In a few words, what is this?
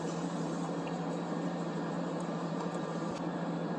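machine hum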